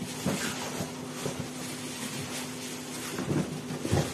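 Cardboard box and styrofoam packing rustling and scraping as they are handled, with a few soft knocks in the second half, over a steady low hum.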